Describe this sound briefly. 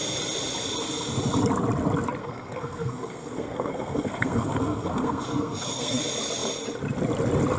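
Scuba regulator breathing underwater.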